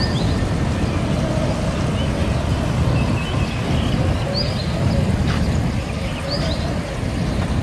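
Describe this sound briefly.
Steady low outdoor background rumble.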